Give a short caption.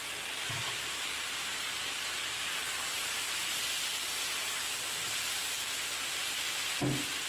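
Chopped bell peppers, cabbage and chicken sizzling steadily as they stir-fry in a nonstick pan.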